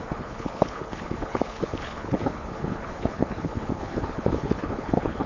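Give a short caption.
Wind buffeting the microphone of a moving e-bike, a steady low rumble broken by many irregular light clicks and rattles from the ride.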